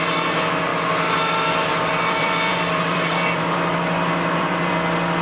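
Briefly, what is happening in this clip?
Electric die grinder with a burr bit running steadily at full speed, its motor whine held at one even pitch while the bit grinds into white marble.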